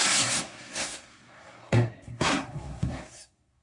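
Rotary-tool sanding pad running against a carved wooden beard, its pitch wavering under load, stopping within the first second. Then a few separate knocks and rubs as the carving and tool are handled, the loudest about two seconds in and another near the end.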